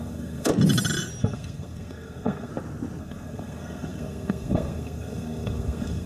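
Swiss K-31 rifle's straight-pull bolt being worked between shots: a sharp metallic clack with a short bright ring about a second in, then a few scattered soft clicks.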